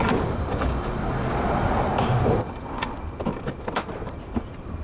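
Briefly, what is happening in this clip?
Scattered clicks and knocks of a plastic front grille being fitted back onto a Mercedes-Benz W211 and screwed in, with a few sharp snaps.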